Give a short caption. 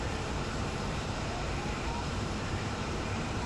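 Steady rush of air around the canopy of a Jantar Std. 2 fiberglass glider in flight. A faint variometer tone slides up and down in pitch now and then, tracking the glider's climb and sink.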